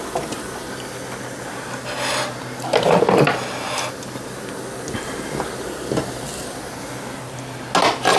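Pots, dishes and utensils clinking and clattering as steamed vegetables are dished out, in two short bursts about three and eight seconds in, over a low steady hum.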